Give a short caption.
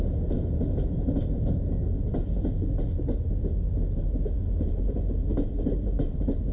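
Diesel locomotives of an Indian Railways train passing close by, a loud, steady, deep engine rumble.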